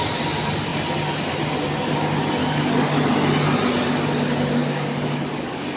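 Express train's passenger coaches rolling past at reduced speed: a steady rumble and rush of wheels on rail with a low hum underneath, easing off slightly near the end.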